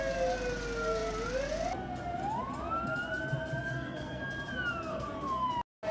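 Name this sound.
siren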